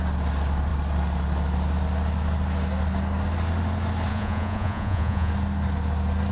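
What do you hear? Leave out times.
Heavy Caterpillar diesel engines of a 630B motor scraper and its D7E pusher dozer running steadily under load.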